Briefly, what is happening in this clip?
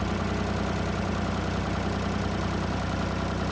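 Tractor front-end loader's engine idling steadily, its speed unchanged throughout.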